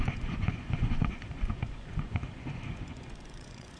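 A quick run of thuds and slaps, about two to three a second, fading out about two and a half seconds in.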